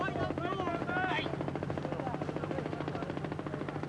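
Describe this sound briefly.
A steady low engine drone.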